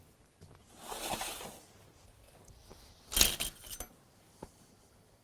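Metal ladle clinking against a cooking pot while okra stew is scooped: a short cluster of clanks about three and a half seconds in, then a few light taps, after a soft rustle of handling about a second in.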